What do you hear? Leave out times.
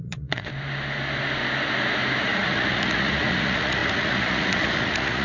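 Low steady hum.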